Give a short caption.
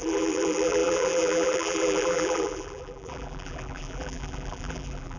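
Steam locomotive Viscose #6's chime whistle sounding two long blasts of several notes at once.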